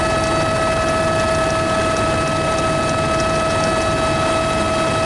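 Helicopter in flight: a steady low rumble from the rotor and engine with a constant high whine over it.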